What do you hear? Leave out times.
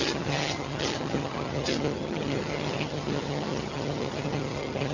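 Automatic tunnel car wash heard from inside the car.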